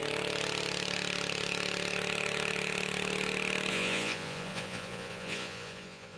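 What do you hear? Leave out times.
Garden tractor engine run hard under load while dragging a weight-transfer pulling sled.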